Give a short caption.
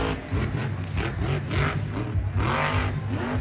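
Grave Digger monster truck's supercharged V8 revving hard, its pitch rising and falling several times as the truck accelerates across the dirt and launches off a jump.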